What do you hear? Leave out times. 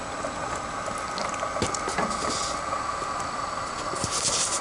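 Model railcar running along the layout track: a faint steady motor hum with scattered small clicks from the wheels on the rails and joints. Four short hissing bursts stand out.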